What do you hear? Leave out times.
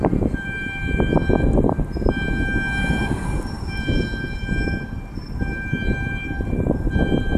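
A blasting warning siren holding one steady, unbroken tone, while gusty wind buffets the microphone.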